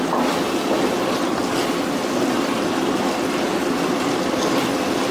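Prawn masala sizzling and bubbling steadily in a pot as the water the prawns released cooks off, with soft stirring from a wooden spatula.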